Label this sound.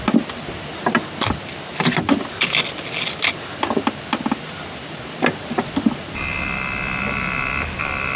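wooden toy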